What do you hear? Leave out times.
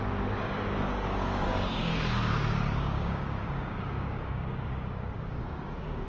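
Steady street traffic with cars passing.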